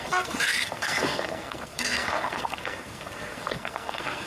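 A few light metal clinks and knocks from an aluminium lid on an iron karai, over the quiet bubbling of a curry simmering in the pan.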